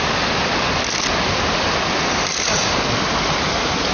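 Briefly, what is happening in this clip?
Steady rushing outdoor noise.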